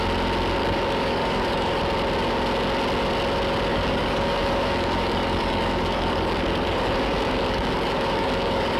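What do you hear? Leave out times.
Steady engine drone at cruising speed, with two held tones, buried in loud, constant wind rush and road noise on the microphone of a moving vehicle.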